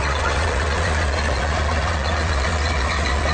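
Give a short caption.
Heavy diesel engine of earthmoving machinery running steadily with a low drone.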